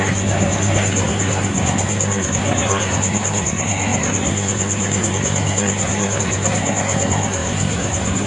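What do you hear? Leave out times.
Hot-air rework station blowing, a steady low hum, with a steady high-pitched trill above it.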